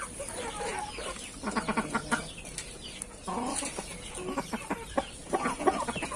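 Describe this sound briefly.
Brahma chickens clucking while feeding: a loose stream of short clucks mixed with a few longer, drawn-out calls from several birds.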